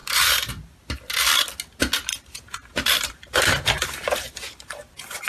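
Stampin' Up! Snail adhesive tape runner drawn twice across the back of a piece of patterned paper, a short rasping zip with each stroke, followed by clicks and rustles of paper being handled and pressed into place.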